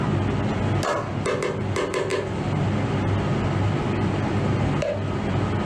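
A quick cluster of sharp clicks and knocks between about one and two and a half seconds in, and a single one near the end, as a plastic jar is tipped and tapped to empty braised squid onto a tray. A steady background hum runs underneath.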